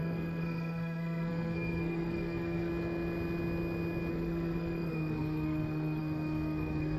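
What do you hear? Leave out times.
Electric motor and propeller of an FPV Raptor model plane running steadily in flight, heard from its onboard camera with wind rushing past.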